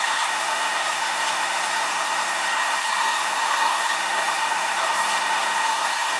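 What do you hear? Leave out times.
Steady hum of a workshop fan, an even whir with a faint high tone, broken only by a few faint clicks.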